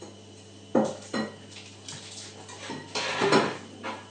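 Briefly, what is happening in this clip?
Scattered clinks, taps and knocks of cutlery and pans being handled during cooking, irregular and varying in loudness, over a steady low hum.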